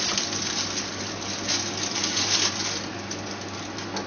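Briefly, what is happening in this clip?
Plastic roasting bag crinkling as it is held open around a hot pork roast.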